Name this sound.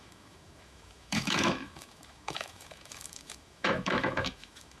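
plastic wrap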